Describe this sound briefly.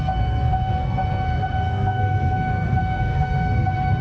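Level crossing warning alarm sounding one steady, unbroken high tone over a constant low rumble of motorbike engines and an approaching diesel train.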